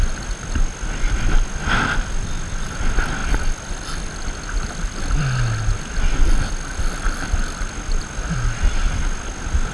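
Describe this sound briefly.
Choppy water lapping against a small boat's hull, with wind on the microphone and scattered knocks and clicks from fishing gear being handled.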